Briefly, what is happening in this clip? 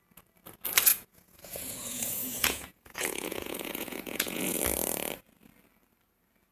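Rustling and handling noise of a plastic brick-built model being turned and moved close to the microphone.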